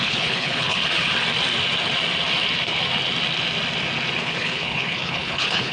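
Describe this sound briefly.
Taro-leaf greens (kochu shak) sizzling steadily in a metal karai as a flat metal spatula stirs them, with a few light taps of the spatula on the pan.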